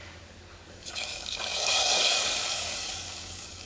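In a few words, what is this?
sizzling garlic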